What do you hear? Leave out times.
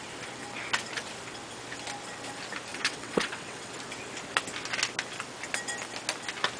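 Several cats eating together from one shallow dish: a steady patter of small irregular clicks and ticks from chewing and from mouths and paws knocking the dish.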